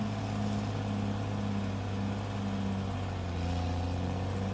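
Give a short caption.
Caterpillar D6R crawler bulldozer's diesel engine running steadily as the dozer pushes soil.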